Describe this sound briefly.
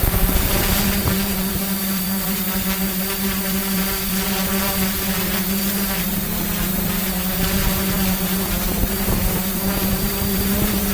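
Quadcopter's electric motors and carbon-fibre propellers droning steadily, heard from on board, with one strong tone that wavers slightly a couple of times.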